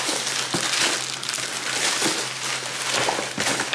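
Packaging being opened by hand: paper and plastic rustling and crinkling, with irregular crackles and small knocks.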